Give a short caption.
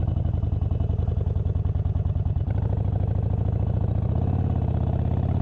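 2015 Harley-Davidson Sportster 72's 1200 cc air-cooled V-twin running as the bike pulls away at low speed.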